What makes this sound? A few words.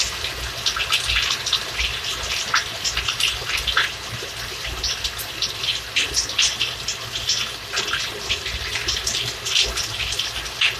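rain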